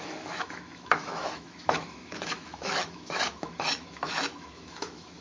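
Knife blade scraping across a plastic cutting board in a series of short, irregular strokes, sweeping chopped onion into a bowl.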